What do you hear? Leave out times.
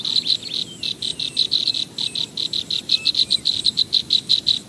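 Insects trilling: a fast, high, pulsing chorus that stops briefly now and then and starts again.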